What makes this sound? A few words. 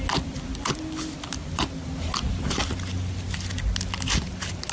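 slime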